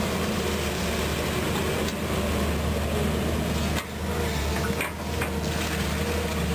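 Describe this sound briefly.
Volvo EC210B excavator's six-cylinder diesel engine running steadily under working load, with a steady whine that fades in and out as the bucket presses and spreads dirt.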